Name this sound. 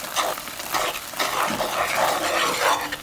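stirring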